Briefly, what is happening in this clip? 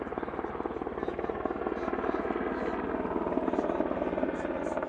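Military helicopter flying overhead, its rotor blades giving a steady rapid chop that grows slightly louder.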